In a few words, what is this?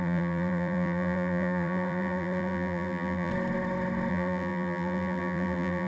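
race car engine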